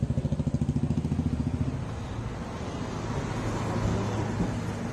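A small engine idling close by with a rapid, even beat that fades about one and a half seconds in. A steadier engine hum then swells and dies away.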